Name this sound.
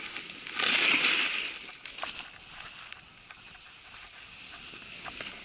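snowboard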